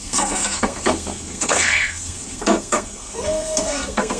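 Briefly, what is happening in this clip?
Metal slotted spoon clinking and scraping against an aluminium kadhai while gulab jamun are turned in the frying oil: a string of short separate clinks and knocks.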